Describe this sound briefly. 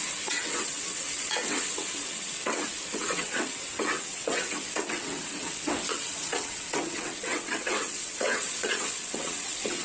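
Chicken pieces coated in masala sizzling in hot oil in a metal pot while being sautéed. A metal spoon stirs them, scraping and clinking against the pot at irregular intervals over a steady frying hiss.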